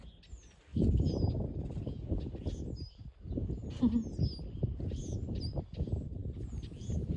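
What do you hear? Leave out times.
Small birds chirping on and off in the background.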